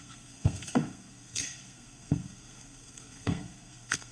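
Light handling of an opened cordless drill's plastic housing and internal parts: about six separate sharp clicks and knocks, the sharpest about one and a half seconds in.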